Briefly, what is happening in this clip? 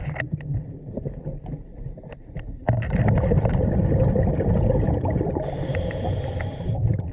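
Scuba diver breathing through a regulator underwater.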